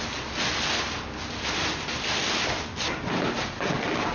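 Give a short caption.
Clear plastic garment covers and a reusable plastic tote bag rustling and crinkling in uneven bursts as clothes are packed into the bag.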